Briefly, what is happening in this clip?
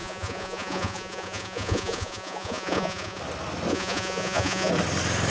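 Wind buffeting the camera microphone beside a canal.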